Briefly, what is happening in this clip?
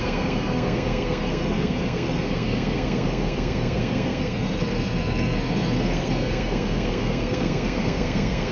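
Road traffic at a bus terminal: city buses and cars running and creeping along in jammed traffic, a steady engine rumble.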